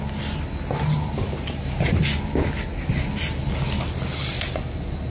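A few short scuffs and taps of boots on stone paving as a person gets up from a stone step and walks away, over a low steady background rumble; the clearest taps come about two seconds in, half a second later, and near the end.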